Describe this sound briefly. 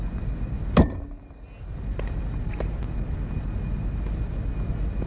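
Tennis balls struck with rackets during a rally on an outdoor hard court.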